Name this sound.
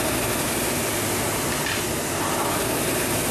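rowing machine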